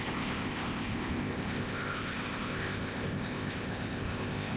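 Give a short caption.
Freight train of loaded open wagons rolling past, a steady, loud rumble of wheels on rails with a few brief high wheel squeals.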